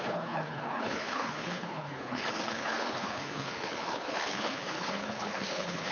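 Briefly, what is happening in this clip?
Engines of several demolition derby compact cars revving up and down at once as they drive and ram one another, their pitches rising and falling over each other.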